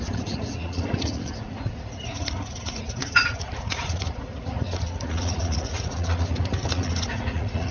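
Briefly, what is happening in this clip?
Scattered light clicks and clinks of small metal hub parts being handled.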